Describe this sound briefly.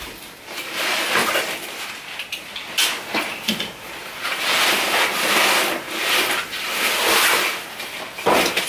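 A person moving about a room and taking off and putting down a shoulder bag and backpack: rustling of fabric and straps with scattered knocks and thumps.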